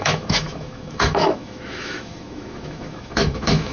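Rotary input selector switch of a NAD 3130 amplifier clicking through its detents as the knob is turned, in three short runs of two or three sharp clicks. The knob now grips its spindle again, the closed-up split in the splined spindle having been opened back up.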